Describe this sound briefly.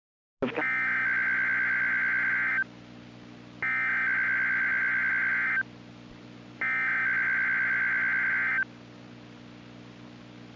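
NOAA Weather Radio Required Weekly Test alert signal.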